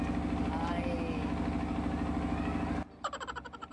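An engine idling steadily with a low, even throb, faint voices over it. About three seconds in it cuts out abruptly, and a brief thinner sound with a quick ticking rhythm takes its place.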